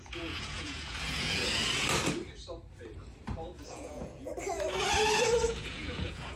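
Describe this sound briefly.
Small electric motor of a toy remote-control car whirring as the car drives across a hardwood floor.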